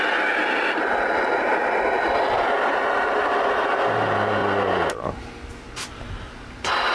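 Radio receiver static: a loud, steady hiss from the speaker, with a low falling tone about three and a half seconds in. The hiss cuts out with a click about four and a half seconds in and comes back about a second and a half later.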